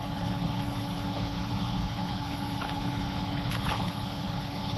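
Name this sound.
vehicle engine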